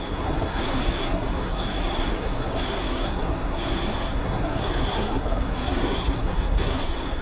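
Distant jet noise from a twin-engine F-15 fighter flying past. It is a steady, deep roar that swells slightly near the end. A short high-pitched chirp repeats about once a second over it.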